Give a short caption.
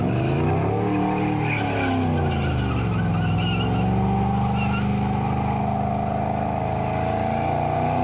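Classic American car doing a burnout: the engine revs hard while the rear tyres spin and squeal on concrete.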